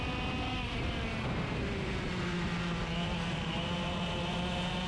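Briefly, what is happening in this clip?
IAME X30 125cc two-stroke kart engine running at race speed, loud and continuous.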